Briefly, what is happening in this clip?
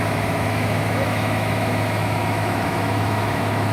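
Wirtgen W 195 cold milling machine working on the road, its heavy diesel engine running with a steady deep drone.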